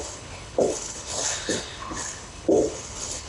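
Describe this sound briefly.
Marker pen writing on a whiteboard: a faint run of short, irregular squeaky strokes as the letters are drawn.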